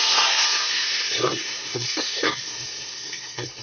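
Hot oil tempering (baghar) of fried onions, whole red chillies and curry leaves hitting a pot of kadhi, sizzling loudly at first and slowly dying down. There are a couple of soft knocks partway through.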